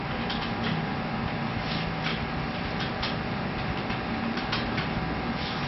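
Damp rag wiped across a floor by hand: faint irregular scuffs and ticks over a steady hiss and hum.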